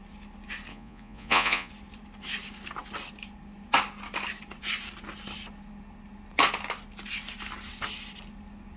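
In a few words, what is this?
book pages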